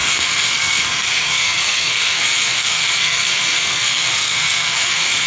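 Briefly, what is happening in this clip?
Small electric motor and plastic Lego Technic gear train running, a steady whir with a gear-clatter, as the crane truck's modified, lower-ratio crane gearing is driven.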